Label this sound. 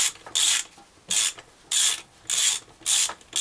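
ratchet wrench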